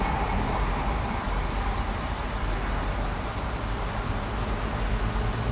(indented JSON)
{
  "title": "楊梅區民富路三段, Taoyuan City - Next to the railroad tracks",
  "date": "2017-08-11 18:44:00",
  "description": "Next to the railroad tracks, Traffic sound, Cicadas, The train passes by, Zoom H2n MS+XY",
  "latitude": "24.93",
  "longitude": "121.10",
  "altitude": "128",
  "timezone": "Asia/Taipei"
}